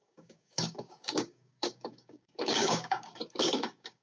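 Plastic housing and lid of a Cuisinart Grind & Brew coffee maker being handled: a string of short knocks and scrapes, the longest and loudest a rub about three seconds in.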